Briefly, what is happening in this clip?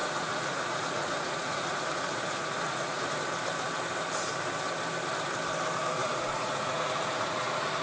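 Bridgeport milling machine running steadily, its spindle turning a homemade ductile cast-iron fly cutter at about 450 RPM while the power feed slowly advances the table. The cutter has not yet reached the aluminium case, so there is no cutting sound, only a steady machine hum with a faint steady whine.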